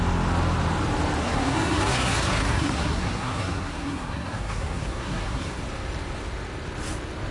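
A road vehicle passing close by, its noise swelling to a peak about two and a half seconds in and then fading, over a steady low traffic rumble.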